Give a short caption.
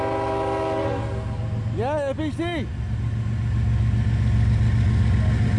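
Norfolk Southern freight locomotive's multi-chime air horn sounding the grade-crossing signal, long, long, short, long, as the train approaches. The low, steady rumble of its diesel engines runs underneath.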